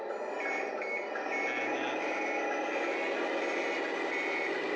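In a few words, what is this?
RC truck sound module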